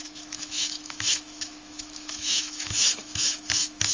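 Hands rubbing and smoothing burlap (jute) fabric down onto a cardboard frame to press it into fresh hot glue. A series of scratchy rubbing strokes comes quicker and louder in the second half.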